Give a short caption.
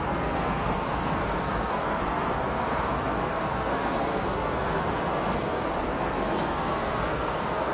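Windstorm noise: a steady, even rush of wind with no gusts rising or falling.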